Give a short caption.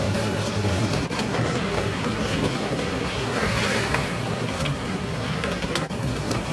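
Steady rain falling, with scattered drops ticking on nearby surfaces.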